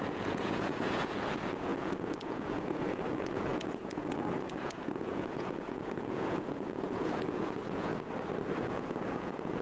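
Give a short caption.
Fireworks display: a dense, continuous barrage of bursting shells and crackle, with many sharp pops.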